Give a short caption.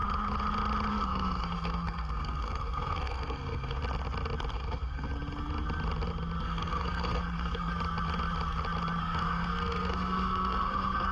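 Racing kart engine running at high revs, heard from on board.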